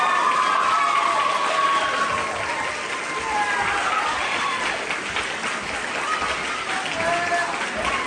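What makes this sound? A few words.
applause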